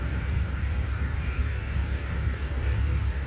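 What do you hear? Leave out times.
A towboat's diesel engine running steadily: a low rumble with a fast, even throb.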